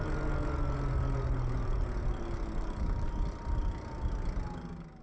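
Lyric Graffiti electric bike's motor whining over low wind and road rumble, its pitch falling slowly and steadily as the bike slows. The sound fades near the end.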